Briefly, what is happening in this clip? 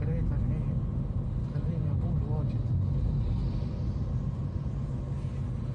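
Steady low rumble of road and engine noise from inside a moving car.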